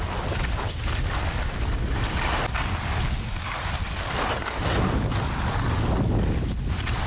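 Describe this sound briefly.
Wind buffeting a GoPro Hero8 Black's microphone during a fast ski descent: a loud, steady low rumble, with the hiss of skis on packed snow surging and fading through the turns.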